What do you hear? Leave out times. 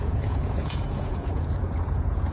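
Bull terrier biting and chewing a raw chicken: scattered wet clicks and crunches.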